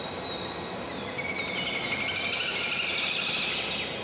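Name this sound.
chirps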